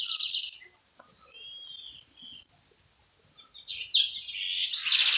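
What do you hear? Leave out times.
Insects trilling steadily in a high-pitched drone.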